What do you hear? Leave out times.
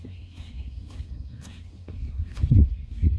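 Kitchen knife chopping fresh herbs on a wooden cutting board: quick, irregular light taps of the blade on the wood.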